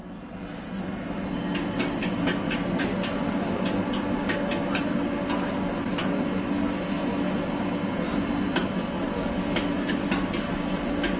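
A metal spatula clanks and scrapes irregularly against a wok as char kuey teow is stir-fried over a charcoal fire, over a continuous sizzle of frying and a steady low hum.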